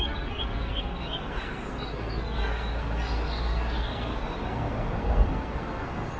Innsbruck, vogelweide, Waltherpark, Österreich - Frühling im Waltherpark/vogelweide, Morgenstimmung
walther, park, vogel, weide, vogelgezwitscher, autoverkehr, stadtgeräusche, singende vögel, winterzeit gegen 5:44, waltherpark, vogelweide, fm vogel, bird lab mapping waltherpark realities experiment III, soundscapes, wiese, parkfeelin, tyrol, austria, anpruggen, st.
Innsbruck, Austria, 14 March